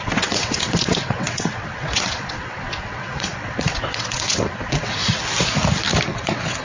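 Plastic and cardboard toy packaging being worked open by hand: irregular crackles, crunches and clicks, with one louder crunch near the end.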